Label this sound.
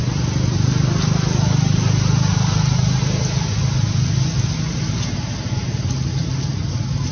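rumble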